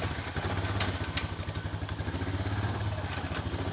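A four-wheeler (ATV) engine catches right at the start and runs steadily at low revs, with an even, rapid chugging pulse, as the machine begins to back out slowly.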